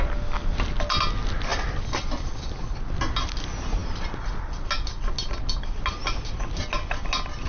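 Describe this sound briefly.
A propane regulator pigtail hose being handled and its fitting threaded onto a propane tank valve: rubbing and scraping of metal and rubber with scattered clicks and knocks, over a steady low rumble of road traffic.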